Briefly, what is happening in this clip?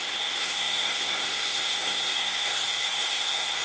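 Belt grinder running with a steady high whine while a Damascus steel lure blank is ground against the belt.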